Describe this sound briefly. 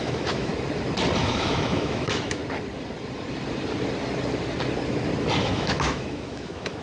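A basketball being shot and bounced: a few sharp knocks as it strikes the hoop.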